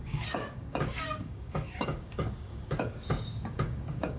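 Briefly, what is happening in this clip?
Butcher's cleaver chopping mutton on the bone on a round wooden chopping block.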